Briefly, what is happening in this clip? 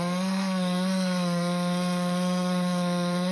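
Ported Husqvarna 372XP two-stroke chainsaw (Meteor cylinder, 24-inch bar, full-chisel chain) running at full throttle, loaded in a cut through a large log.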